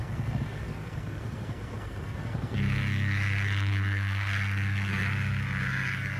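Piston aero engines of a twin-engined biplane running on the ground with a rough, uneven hum. About two and a half seconds in this gives way abruptly to a louder, steady engine drone as the plane takes off.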